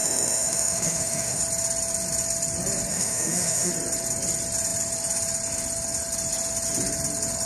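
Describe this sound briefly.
Large-format automatic pattern sewing machine stitching a big padded headboard panel: fast, even needle stitching over a constant motor whine.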